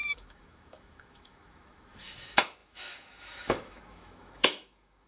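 A short high-pitched vocal squeal from a woman, then three sharp slaps or claps about a second apart, each just after a soft hiss.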